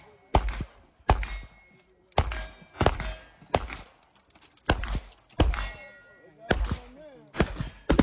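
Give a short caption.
Gunfire on a shooting range.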